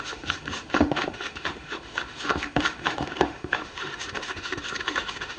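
A utensil stirring thick PVA glue and acrylic paint in a plastic bowl: irregular scraping against the bowl with sticky little clicks.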